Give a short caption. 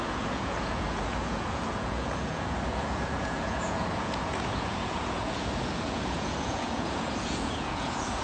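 Steady outdoor street ambience: a low rumble of distant traffic, with a few faint bird chirps high above it.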